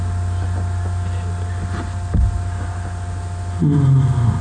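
Steady low electrical hum with a thin steady tone above it. There is a single dull thump about two seconds in, and a brief murmured voice sound about three and a half seconds in.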